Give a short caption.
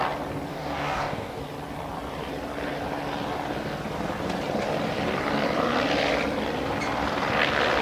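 Distant engine drone, steady in pitch, growing gradually louder, with a rushing noise over it.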